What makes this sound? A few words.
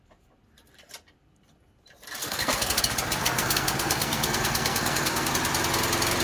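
lawn mower engine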